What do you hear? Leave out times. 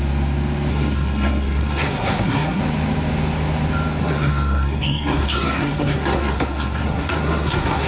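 Caterpillar 304E CR mini excavator's diesel engine running steadily under hydraulic work, its note shifting slightly as the controls are worked, with scattered clanks and knocks from the working arm.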